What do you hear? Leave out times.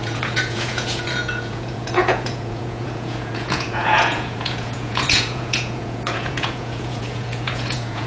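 Pet macaw playing with toys on a PVC play gym: irregular clinks and jangles of metal keys and toy clips, with knocks on the plastic perches, over a steady low hum.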